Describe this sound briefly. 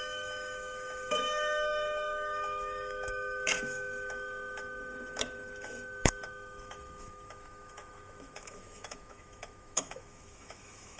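Kieninger triple-chime wall clock striking the hour.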